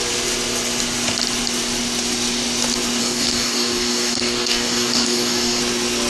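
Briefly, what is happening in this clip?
1998 Audi A4 engine idling with the air conditioning running: a steady low hum, broken by a few sharp clicks and taps. The A/C compressor is not kicking on, which the technician suspects comes from too little refrigerant in the system.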